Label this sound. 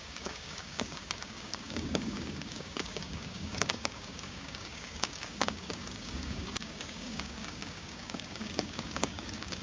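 water drips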